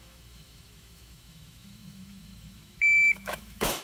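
Shot timer giving a short, steady, high start beep near the end, followed under a second later by a single loud pistol shot fired at the end of a fast draw from an appendix holster.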